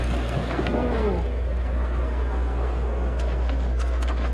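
Sportfishing boat's engine running with a steady low drone under wind and water noise, with a few short clicks near the end.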